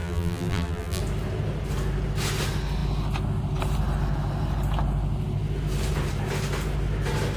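A steady low hum runs throughout. Over it, a plastic bag rustles in short bursts and there are a few small clicks as green long beans are handled.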